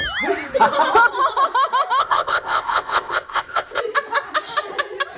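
People laughing hard in a rapid run of short bursts, about five a second, starting about half a second in. A short high wavering squeal comes just before it.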